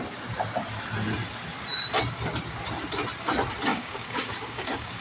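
Automated side-loader garbage truck running at a standstill while its hydraulic arm works, with a faint hiss and irregular clunks and knocks from the arm and cart.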